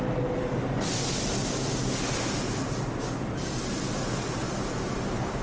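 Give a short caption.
An R62A subway train running, heard from inside the car: a steady rumble of wheels on rail with a low hum underneath.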